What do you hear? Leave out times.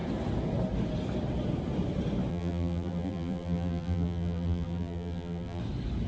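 Brussels Metro train pulling into an underground station platform, passing close by with a steady rumble of wheels on rail and a faint whine that falls in pitch as it slows.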